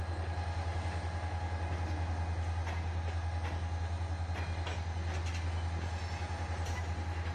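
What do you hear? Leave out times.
Norfolk Southern freight train rolling past: a loud, steady low rumble of locomotive and hopper cars on the rails.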